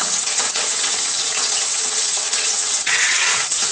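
Sliced onion and green chillies sizzling steadily in hot oil with whole spices in a steel kadai, with a louder spell of crackling about three seconds in.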